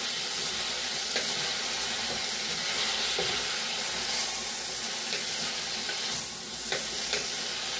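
Chopped jackfruit sizzling in hot oil with fried onions in a pressure cooker as it is stirred with a wooden spatula, the spatula knocking sharply against the metal pot a few times.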